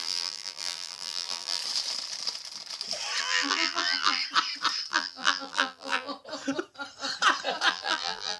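People laughing in repeated short bursts, breaking out about two and a half seconds in after a steady hiss.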